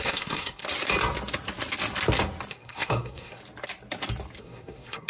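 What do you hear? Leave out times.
Crinkly plastic bag of frozen dumplings rustling and crackling as the dumplings are shaken out into a pot of boiling water.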